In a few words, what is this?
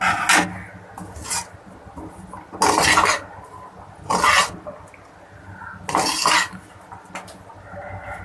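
spatula and pan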